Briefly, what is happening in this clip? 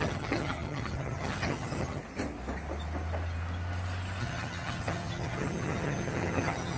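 Heavy diesel earthmoving machinery at work: a steady low engine drone that dips briefly several times, with scattered clanks and rattles over it.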